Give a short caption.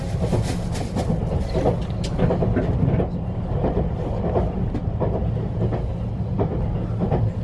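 Train running, heard from inside a passenger car.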